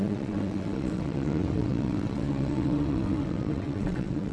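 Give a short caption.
Bus engine and running gear heard from inside the passenger saloon: a steady low drone whose pitch shifts a little as the bus moves, with road rumble underneath.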